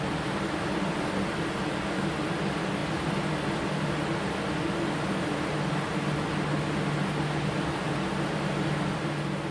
ferry, arrival, funnel at car deck
recorded on night ferry trelleborg - travemuende, august 10 to 11, 2008.